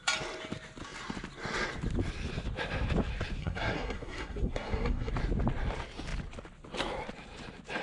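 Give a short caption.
Running footsteps of racers on a dirt and grass trail.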